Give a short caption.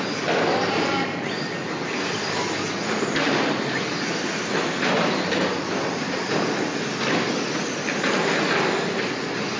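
Radio-controlled short course trucks racing on a dirt track: a steady whirring of motors and tyres, broken by frequent sharp clacks and knocks from the trucks.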